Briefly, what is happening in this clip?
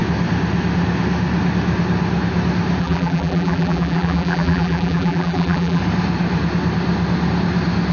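Tugboat's diesel engine running steadily under load while the tug pulls on the tow line to a grounded coal barge: a loud, deep, even drone with a fast low throb.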